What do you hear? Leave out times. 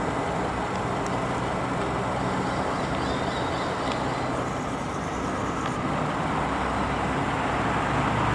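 Road traffic running steadily.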